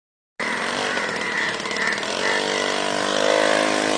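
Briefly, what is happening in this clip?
Monowheel's engine running, its pitch rising and falling as it is throttled.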